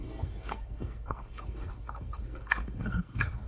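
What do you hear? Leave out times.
A chimpanzee biting and chewing on a small whole watermelon, held up to its mouth: faint, irregular wet smacks and clicks of lips and teeth on the rind and flesh.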